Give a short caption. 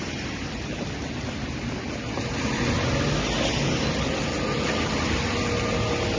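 Steady rumbling background noise of a busy market, with no distinct events.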